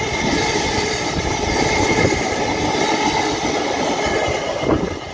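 Greater Anglia electric multiple unit running past along the platform: a steady rush of wheels on rail with a faint steady hum, easing off near the end as the last carriages go by.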